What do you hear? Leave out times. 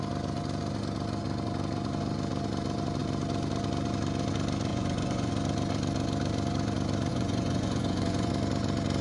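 Two-wheel walking tractor's single-cylinder engine running steadily as its cage wheels pull through a flooded rice paddy.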